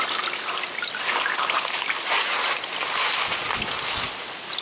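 Petrol-thinned bitumen dripping and trickling from a freshly tarred fishing net back into the bucket. It is faint, a patter of many small drips.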